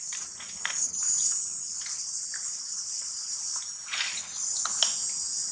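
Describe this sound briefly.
A steady, high-pitched chorus of insects, with scattered short rustles and clicks throughout.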